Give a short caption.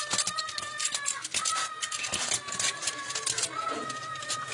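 Plastic magnetic building tiles clicking and clacking as they are handled and snapped together, in many sharp clicks.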